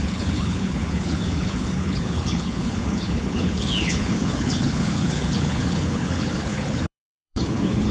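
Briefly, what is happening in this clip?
Outdoor ambience.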